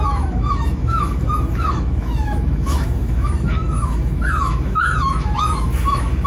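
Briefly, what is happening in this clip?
Seven-week-old golden retriever puppies whimpering and yipping.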